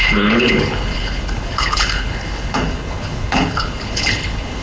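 A spatula scraping and tapping on a ceramic serving platter as diced potatoes and carrots are pushed off it into a pot of stock, with a few separate light clicks and knocks.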